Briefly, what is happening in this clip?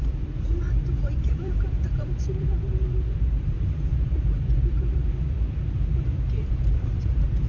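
Car driving on a wet, slushy road, heard from inside the cabin: a steady low rumble of engine and tyre noise.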